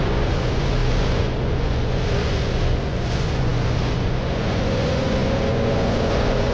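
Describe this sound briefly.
Wind rushing over the microphone of a moving motorbike, with the engine's drone underneath.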